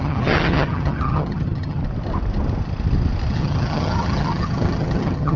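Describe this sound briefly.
Wind buffeting the microphone of a camera riding on a road bicycle, over a steady low rumble from the tyres on the brick road surface.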